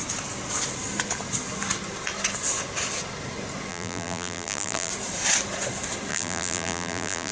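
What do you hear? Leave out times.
Hands handling an e-cigarette kit's packaging: a clear plastic wrapper and a cardboard insert rustle and click as the pen battery and glass tank are taken out.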